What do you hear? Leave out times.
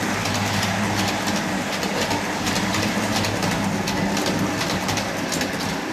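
N-scale model train, an electric locomotive hauling freight wagons, running on the track: a steady rolling whir with fast, fine clicking of wheels over rail joints.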